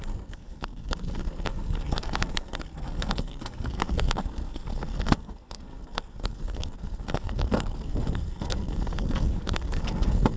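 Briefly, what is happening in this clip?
Hardtail mountain bike ridden over a rough gravel trail, heard from a camera duct-taped to the handlebars: a constant jumble of irregular knocks and rattles as the bike and camera mount jolt over the ground, over a low rumble from the tyres.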